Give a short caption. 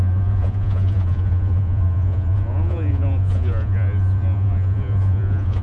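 Caterpillar D10T bulldozer heard from inside its cab.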